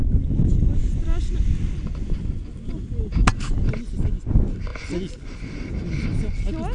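Wind buffeting the camera microphone as a steady, uneven low rumble, with faint voices and one sharp click about three and a half seconds in.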